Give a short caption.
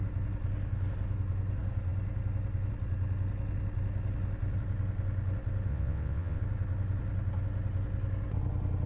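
BMW GS Adventure motorcycle engine idling steadily at an even pitch, with a few light clicks now and then.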